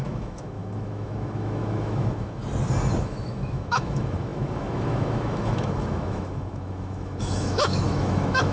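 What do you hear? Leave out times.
2008 Honda Civic Si's four-cylinder engine, with an aftermarket header and cat-back exhaust, heard from inside the closed cabin as the car pulls away.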